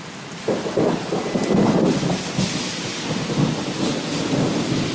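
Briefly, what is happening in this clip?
Steady rain falling, with rolling thunder.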